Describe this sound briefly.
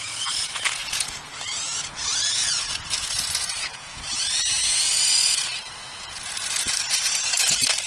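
Sharper Image Lean Machine remote-control toy motorcycle running, its small electric motor whining up and down in pitch as it speeds up and slows, with frequent sharp clicks and scrapes.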